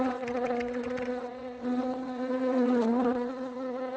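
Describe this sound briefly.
Honeybee buzzing.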